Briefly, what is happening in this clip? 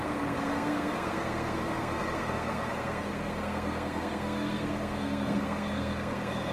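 Truck engine running steadily.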